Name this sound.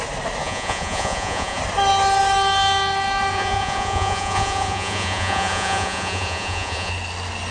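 train horn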